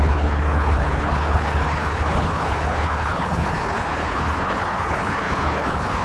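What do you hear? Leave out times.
Four-engine Airbus A340-600 jet airliner.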